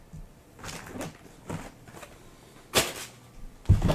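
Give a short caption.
Cellophane shrink-wrap crinkling and tearing as it is stripped off a trading-card hobby box, with irregular crackles and handling knocks.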